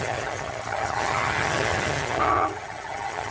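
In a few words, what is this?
car engine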